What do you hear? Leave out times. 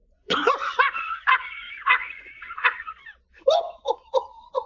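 Laughter.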